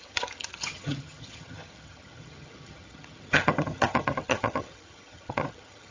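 Green slime being squeezed and poked by hand, giving short clicking pops in small groups, with a quick run of pops about three seconds in.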